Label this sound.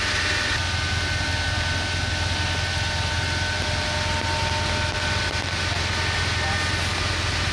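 engine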